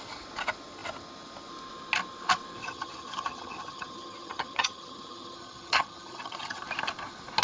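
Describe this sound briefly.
Small metallic clicks and ticks as a nut driver is fitted to and turns the mounting nut of a headphone jack socket on an aluminium amplifier front panel.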